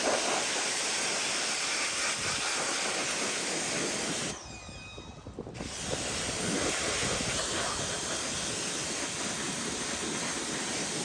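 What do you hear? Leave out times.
Pressure washer lance spraying a jet of water over a motorcycle to rinse it, a steady loud hiss of spray.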